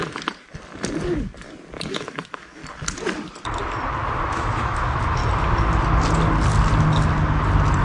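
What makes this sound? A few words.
rope climbing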